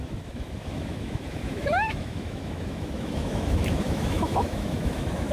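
Sea surf breaking on a rocky shore, a steady rumbling wash of waves with wind buffeting the microphone. A short rising voice sound cuts in about one and a half seconds in, and voices come in near the end.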